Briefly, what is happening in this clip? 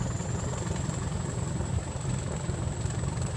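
Diesel locomotive hauling the train under power, heard from an open coach window: a steady engine drone with wind and running noise.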